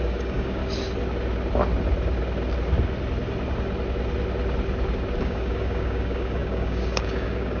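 Vehicle running slowly along a dirt road, heard from inside the cabin: a steady low engine and road rumble, with a couple of faint knocks from the vehicle.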